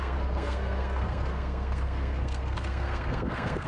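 Box truck's engine idling: a steady low rumble, with a few faint light knocks about three and a half seconds in.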